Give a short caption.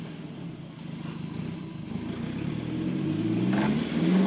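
Toyota Hilux engine revving up and down under load as the ute strains in a deep mud rut, its pitch rising and falling several times.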